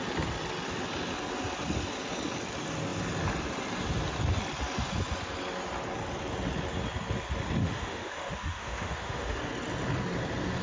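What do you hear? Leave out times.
Several robot vacuums running together among balloons: a steady motor and brush whir with a faint constant whine. Uneven low rumbling sits underneath.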